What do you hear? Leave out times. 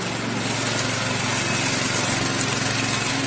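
Remote-controlled ride-on power trowel's small gasoline engine running steadily at working speed as the machine moves across the concrete floor.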